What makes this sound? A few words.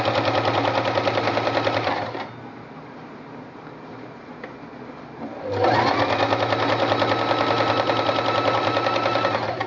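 sewing machine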